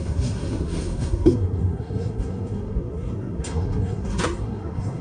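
A steady low hum with a few soft clicks and knocks over it, about one and a half seconds in and twice near the end.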